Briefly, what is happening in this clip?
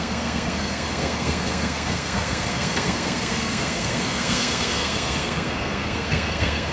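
Diesel railcar train (HSOR-100A) arriving at a station: the diesel engine runs with a steady low hum under the rumble of wheels on the rails.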